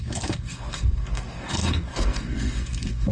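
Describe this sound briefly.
Steel lug nuts clinking and rattling in a metal magnetic parts tray.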